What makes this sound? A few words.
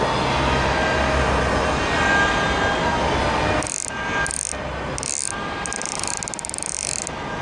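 fly reel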